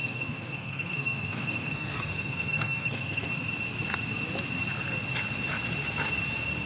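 Steady, high-pitched insect drone holding one unwavering tone, over a low background rumble. A few faint, short ticks or chirps come in the middle.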